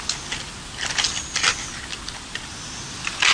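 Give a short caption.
Dry plant decorations crackling and crinkling under the fingers as they are handled and pressed onto a woven base: papery physalis husks, dried leaves and berry sprigs.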